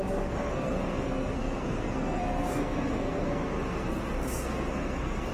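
Steady, loud rumbling noise that holds at an even level throughout, with a few faint steady tones in it.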